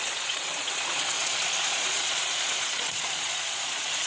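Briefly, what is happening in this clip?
Chopped tomatoes sizzling in hot oil in a frying pan.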